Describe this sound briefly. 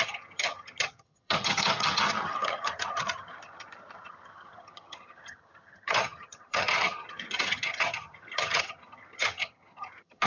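Balls rolling and clattering around a plastic spiral funnel marble run and dropping through the centre hole onto the tier below.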